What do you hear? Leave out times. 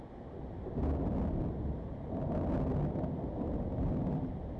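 Thunder after a lightning flash.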